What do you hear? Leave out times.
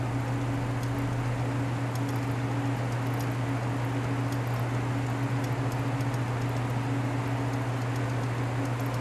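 1933 Frigidaire condensing unit running steadily, its electric motor and compressor giving an even low hum while the system is being charged with refrigerant. Rain patters in the background.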